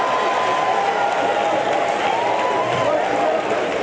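Church congregation applauding steadily, with voices calling out over the clapping in response to the preacher.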